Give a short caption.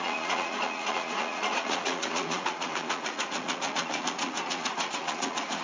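Electric wood chipper with a 5.5 kW motor running steadily.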